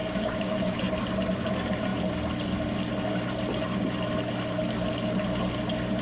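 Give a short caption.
Whirlpool WTW7300DW top-load washer running its rinse and spin cycle.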